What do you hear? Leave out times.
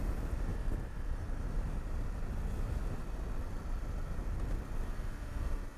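Motorcycle engine running under way at low speed, with wind rumble on the helmet microphone.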